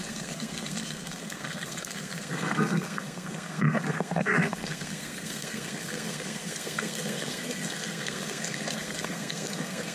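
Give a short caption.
Fish frying in a pot of hot oil on a propane burner.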